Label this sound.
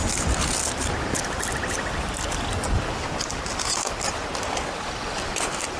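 aluminium foil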